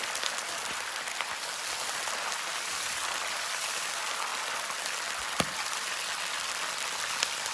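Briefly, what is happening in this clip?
Hot stock poured into a wok of hot oil and caramelised rock sugar.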